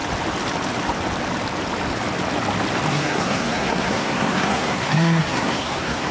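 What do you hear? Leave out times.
Fast, shallow floodwater rushing and splashing steadily over a rocky bed and around a wicker basket held in the current.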